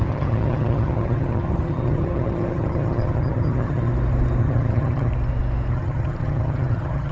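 Steady low whirring of a spinning reel being cranked to retrieve a topwater lure, over wind rumbling on the microphone.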